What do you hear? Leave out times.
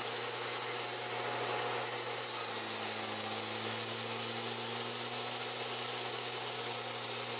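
Wood-Mizer portable band sawmill cutting a log: the mill's engine runs steadily under load beneath the loud hiss of the band blade in the wood.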